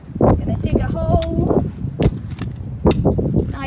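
Hand trowel digging into stony garden soil: a few sharp chinks and scrapes as the blade strikes stones, the loudest about half a second in and about three seconds in, with smaller clicks between.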